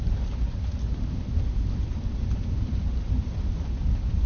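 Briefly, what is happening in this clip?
Thunderstorm: a steady low rumble of thunder under falling rain, with faint scattered drip ticks.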